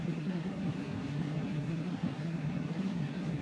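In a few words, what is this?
boat engine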